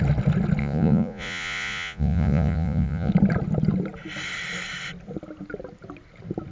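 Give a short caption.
Scuba diver breathing through a regulator underwater: repeated long bubbling rumbles of exhaled air, each cycle marked by a short hiss of the regulator on the inhale.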